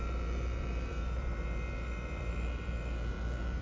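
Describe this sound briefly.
2014 American Standard 13 SEER 2.5-ton heat pump outdoor unit running through its defrost cycle.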